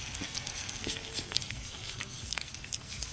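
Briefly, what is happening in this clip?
Several beagle-mix puppies eating moist puppy food from a metal baking tray: a steady patter of small smacking and chewing clicks.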